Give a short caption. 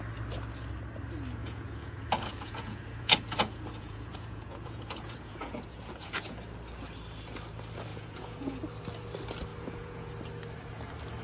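Toyota GR Yaris Rally1 car's engine idling steadily during a roadside tyre change, with scattered clicks and knocks of wheel tools and the jack.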